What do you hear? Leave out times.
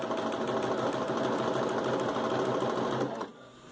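Sewing machine running steadily at speed, stitching through fabric in a fast, even stream of needle strokes.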